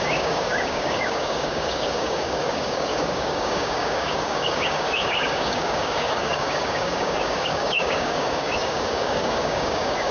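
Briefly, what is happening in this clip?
Outdoor bush ambience.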